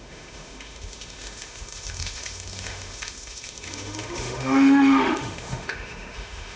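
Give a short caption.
Cow barn ambience.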